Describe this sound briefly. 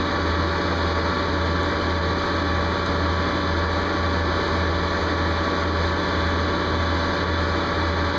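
Steady low electrical hum with a faint hiss, unchanging throughout; no clicks of the knitting needles stand out.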